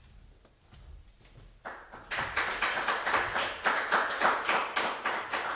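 Audience applauding, starting about one and a half seconds in and going on steadily.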